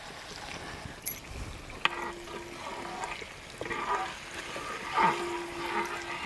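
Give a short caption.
Rice and chicken boiling in a large metal biryani pot being stirred, the spoon scraping and clinking against the metal.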